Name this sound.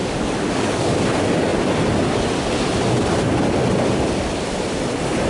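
noise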